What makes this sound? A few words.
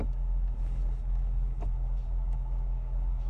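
trim tool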